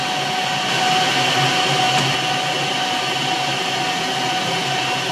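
A metalworking machine tool running at a steady speed: an even motor whine with a held tone, unchanging in level.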